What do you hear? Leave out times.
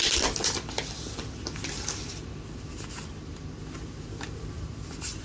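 Baseball trading cards being flipped through by hand.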